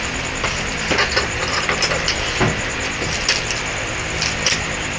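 Cardboard shipping box being handled and opened by hand: scattered light rustles, scrapes and taps as the packing tape is picked at and the box is turned, with a sharper crack just before the end.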